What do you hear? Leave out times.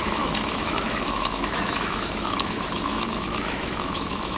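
Spinning reel being cranked to retrieve line with a crucian carp on.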